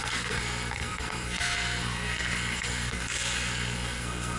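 Scattered sharp clacks of inline hockey sticks and puck during play, several in quick succession in the first half and another near the middle, over a steady hiss.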